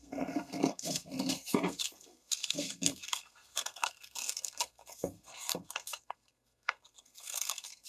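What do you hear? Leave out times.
Scissors cutting through a paper pattern and spandex fabric.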